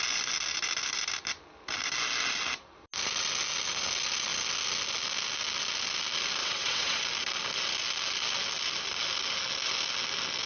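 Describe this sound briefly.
Stick-welding arc sizzling steadily on a steel bar frame.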